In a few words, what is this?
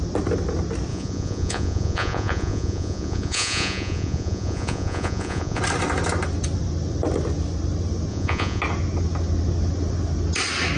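fuel pump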